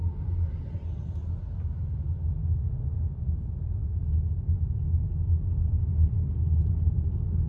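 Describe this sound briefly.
Steady low rumble of road and tyre noise inside the cabin of a moving Hyundai Palisade.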